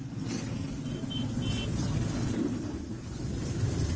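Steady low rumble of motor vehicles passing by on the road.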